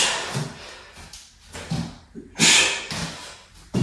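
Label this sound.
breathing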